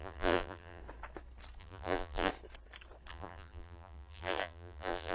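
Close-miked eating of noodles with spicy and sour chicken offal: wet chewing and mouth smacks, with a few louder slurps of noodles.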